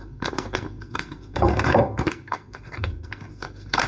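Sachet of mask powder crinkling as it is handled and torn open by hand: a string of irregular crackles and rips, loudest about two seconds in and again near the end.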